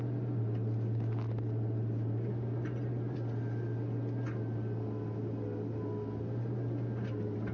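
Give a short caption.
Komatsu PC130F excavator's diesel engine running steadily under digging load, a constant low drone heard from inside the cab. Thin hydraulic whines come and go as the arm and bucket work, with a few faint knocks.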